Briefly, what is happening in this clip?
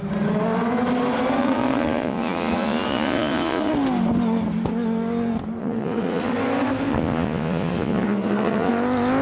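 Audi Quattro rally cars' turbocharged inline five-cylinder engines driven hard, revving up through the gears and dropping back on the lift, in several short passes one after another.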